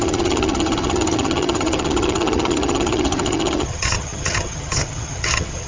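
Rotary encoder knob on a 3D printer's LCD control panel clicking through its detents as a setting is dialled up. First a rapid run of clicks with a steady hum under it, then, about three and a half seconds in, slower single clicks, roughly two a second.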